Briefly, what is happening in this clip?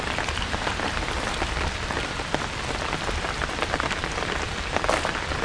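Steady rain falling on a wet paved path and grass.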